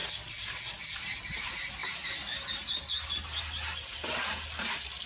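Steel plastering trowels scraping cement render across a wall and clicking against a mortar pan, with one louder scrape about four and a half seconds in. A rapid high chirping and a low rumble sit underneath.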